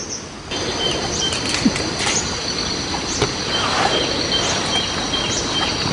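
Rainforest ambience of insects and birds: a steady high-pitched insect drone with a short pulsed call repeating about twice a second, a few brief bird chirps and occasional clicks or snaps. The sound comes up sharply just under a second in.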